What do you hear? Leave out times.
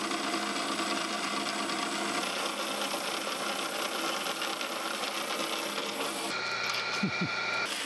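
Vintage ship saw, a huge band saw driven by a three-phase motor, running with a new blade and cutting through a timber slab as a steady mechanical running and sawing noise. The new blade is cutting easily.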